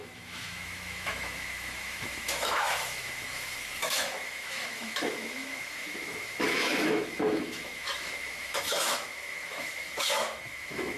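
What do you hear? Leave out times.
Snails in their shells frying in a steel pot, sizzling, while a metal spatula stirs and scrapes them against the pot with short, irregular clattering strokes.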